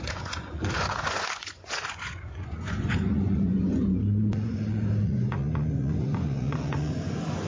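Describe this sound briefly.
Clicks, scrapes and rustling as things are handled and moved around in a car's engine bay and trunk.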